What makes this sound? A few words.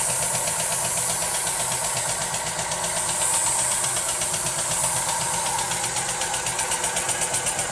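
air compressor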